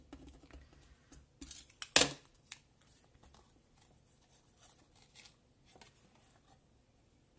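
Paper crafting at a work mat: light paper rustles and small taps, with one sharp click a little under two and a half seconds in.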